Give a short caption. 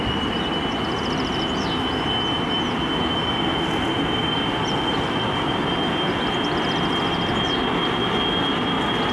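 Boeing 737-400's CFM56 turbofan engines spooling up for takeoff.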